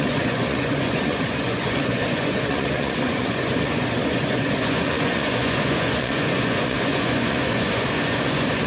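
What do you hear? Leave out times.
Automatic disposable mask production machine running steadily: a continuous mechanical hum with a low drone, with a couple of faint clicks.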